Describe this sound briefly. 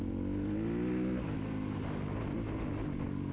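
Honda CRF250RX dirt bike's 250 cc single-cylinder four-stroke engine, revving up and down as the bike slows.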